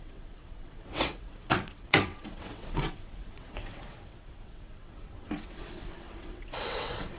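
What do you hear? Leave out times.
Rice and meat soup being mixed by hand on a plate: wet squishing of rice between the fingers, with a few sharp clicks and knocks.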